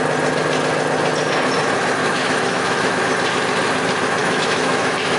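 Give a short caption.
Heavy CNC milling cutter cutting steel: a steady machining noise with a held whine and scattered small clicks of chips.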